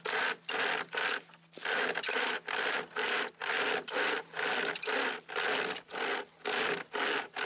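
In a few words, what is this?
pocket chainsaw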